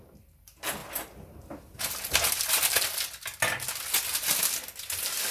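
Irregular rustling and small knocks of kitchen items and packaging being handled on a worktop, starting about two seconds in.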